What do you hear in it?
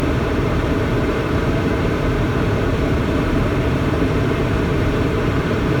Sound effects > Objects / House appliances
Air Return Vent (loop)
Recorded an air return vent with my MKH 60 shotgun mic into a Zoom F3. Got up as close to it as I could. Minimally EQ'd and processed, and made to loop seamlessly.
blowing, shotgun, mkh-60, home, cool, vent, f3, warm, conditioning, blow, air-conditioning, hum, house, cold, ac, air, fan, hvac, wind, loop, zoom, furnace, mkh